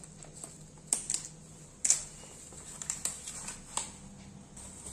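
A plastic-foil packet of gulab jamun mix being snipped open with scissors and handled, giving scattered sharp crinkles and clicks, the loudest about two seconds in. Near the end the dry mix is poured into a glass bowl.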